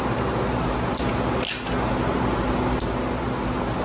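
A few small sharp clicks and ticks from a tube of adhesive being handled and squeezed onto a metal mounting plate, the loudest about one and a half seconds in, over a steady background hum.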